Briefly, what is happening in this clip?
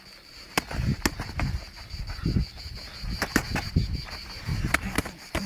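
Boxing gloves landing punches in sparring.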